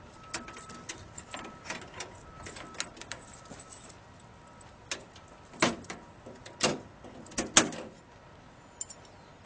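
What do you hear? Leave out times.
A ring of keys jangling while a lock and latch at the rear of a school bus are worked, giving a string of sharp metal clicks and clanks.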